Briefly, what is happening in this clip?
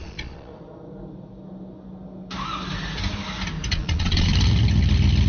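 454 big-block Chevy V8 running through SpinTech Pro Street mufflers: a steady idle.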